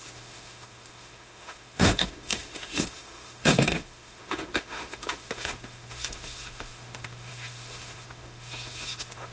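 Plastic measuring pitchers and a silicone spatula clattering on a stainless steel worktop. There are a few sharp knocks about one and a half and three and a half seconds in, then lighter taps and handling noises over a faint steady low hum.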